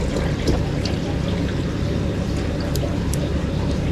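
Water pouring in a steady stream into a partly filled aquarium tank, splashing and bubbling at the surface, with a few light clicks near the start.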